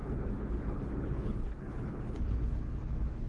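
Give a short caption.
A car driving, heard from inside the cabin: a steady low engine and road rumble.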